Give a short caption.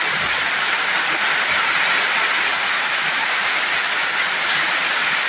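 Heavy downpour: a steady rush of rain falling and pouring off the edges of corrugated metal roofs.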